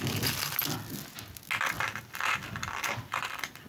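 A heap of costume jewelry being rummaged through by hand: a rustle of shifting chains and beads, then several sharp metallic clinks as pieces knock together.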